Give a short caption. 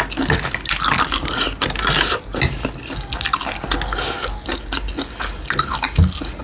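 Close-miked chewing of a spicy Thai salad of horseshoe crab eggs with shredded raw vegetables and peanuts: many short, crisp crunches and wet mouth sounds throughout.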